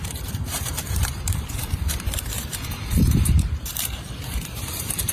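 Dry fallen leaves crinkling in scattered small clicks over a steady low rumble, with a louder low thump a little past halfway through.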